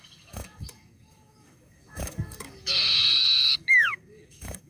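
Common iora (cipoh) calling: a harsh buzzing note about a second long, beginning about three seconds in, followed at once by a short loud whistle sliding down in pitch. A few faint clicks come before it.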